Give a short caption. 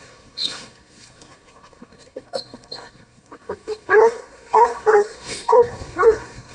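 Spanish hound (sabueso español) giving tongue while tracking a wild boar trail on a lead.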